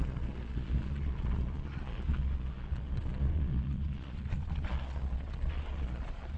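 Wind buffeting the microphone of a camera on a mountain bike riding down a dirt trail, a steady low rumble with tyre hiss and a few short clicks and rattles from the bike.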